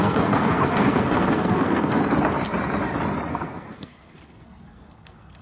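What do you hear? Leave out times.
Riding lawn mower running nearby, loud and steady.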